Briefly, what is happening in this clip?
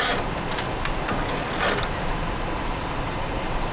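A truck engine idling steadily, with a few short clicks as the boat trailer's bow winch is handled.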